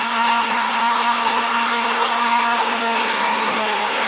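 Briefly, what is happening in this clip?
Electric countertop blender grinding strawberries, mint, sugar and lemon juice into a purée.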